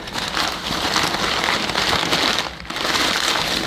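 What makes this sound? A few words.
crumpled paper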